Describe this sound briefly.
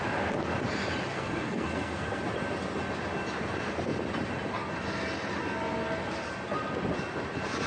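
A freight train's tank cars rolling past, their steel wheels clacking over rail joints in a steady run, with thin high squeals from the wheels now and then.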